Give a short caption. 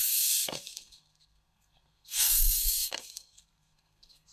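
Hollow vinyl squeeze toys hissing as gloved hands squeeze the air out of them.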